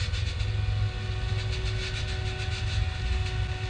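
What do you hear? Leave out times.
John Deere S670i combine harvester on rubber tracks running, a steady deep rumble with a constant hum, and a hiss that swells and fades now and then.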